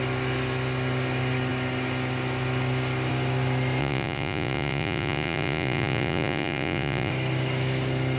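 Motorboat engine running steadily at cruising speed, a constant low drone with water rushing past the hull.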